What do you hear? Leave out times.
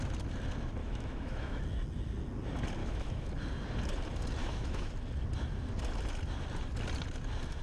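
Downhill mountain bike ridden fast down a dirt trail: wind buffeting the camera microphone over the tyres rolling across dirt and stones and the bike rattling over the bumps, as one steady loud noise.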